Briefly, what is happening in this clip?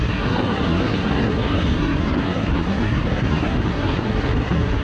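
Kymco Like 125 scooter's single-cylinder four-stroke engine running while riding, mixed with steady road and traffic noise.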